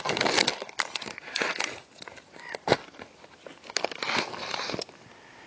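Plastic pouch of a 24-hour ration pack being torn open at its heat-sealed top, the plastic crinkling as it is pulled apart and handled, with one sharp crack about three seconds in.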